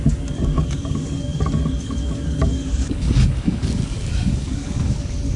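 Low, uneven rumble aboard a fishing boat on the water, steady throughout with no clear single event.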